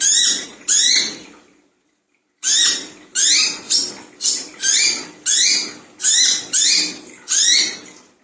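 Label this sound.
sunbird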